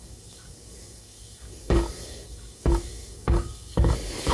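Metal exhaust pipes knocking: about five sharp clanks roughly half a second apart in the second half, each ringing briefly.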